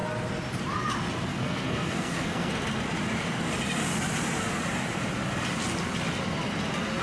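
MARC bilevel commuter coaches rolling past close by: a loud, steady rumble of steel wheels running on the rails.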